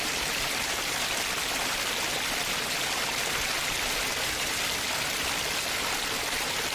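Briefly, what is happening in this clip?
Steady rushing of monsoon floodwater: a swollen, muddy river in spate and the Gira waterfall pouring over its rock ledge in full flood.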